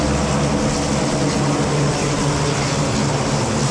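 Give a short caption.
Propeller aircraft engine running steadily.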